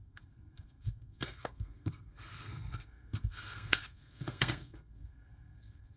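Cardstock pieces being handled by hand on a cutting mat: light paper taps and clicks with stretches of paper sliding and rubbing in the middle, the sharpest tap a little past halfway.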